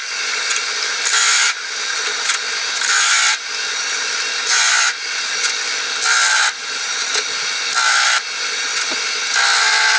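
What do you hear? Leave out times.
Wood lathe turning a wooden spindle while a hand-held turning tool cuts grooves into it: a steady scraping hiss of the cut over the lathe's hum.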